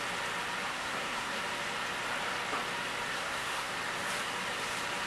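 Chicken and diced vegetables sizzling in a pot, a steady hiss, with a light tick about two and a half seconds in.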